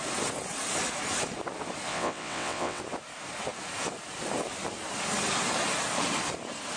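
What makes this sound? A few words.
steam whistle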